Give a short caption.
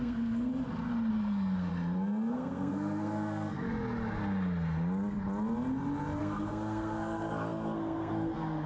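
BMW drift car's engine revving hard, its pitch climbing and dropping again and again as the throttle is worked through a street drift, with tyre squeal from the sliding rear tyres.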